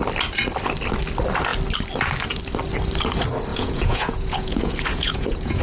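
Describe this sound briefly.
Close-miked, wet slurping and chewing of spicy instant noodles, with many quick smacking mouth sounds.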